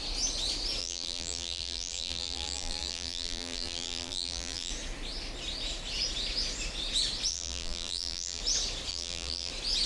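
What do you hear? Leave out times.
Many small birds chirping without pause, a dense chatter of short high calls, over a steady low rumble.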